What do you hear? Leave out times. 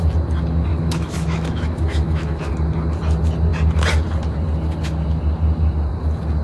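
A Rottweiler breathing and moving about close to the microphone.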